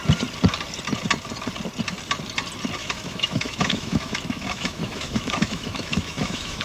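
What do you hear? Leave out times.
Bicycle ridden along a paved road: a constant run of irregular clicks and knocks from the bike rattling as it rolls, over a background of road and wind noise.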